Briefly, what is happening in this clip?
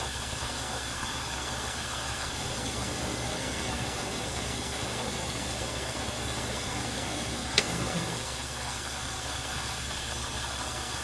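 Metal lathe running steadily with a motor and gear hum during a light single-point threading pass with a high-speed steel tool bit.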